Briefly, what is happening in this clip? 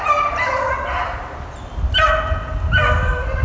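Pack of beagles baying in full cry, many voices overlapping as they run a rabbit.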